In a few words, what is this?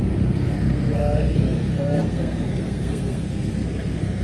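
vehicle engine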